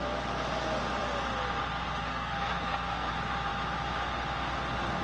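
Subaru car engine running steadily at low speed while the car crawls along a muddy dirt trail, with a steady hiss throughout.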